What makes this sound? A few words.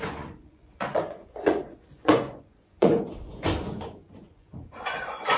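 dishes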